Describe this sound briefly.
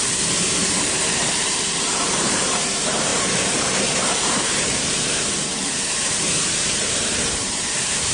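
Pressure washer spraying water onto a car wheel and tyre.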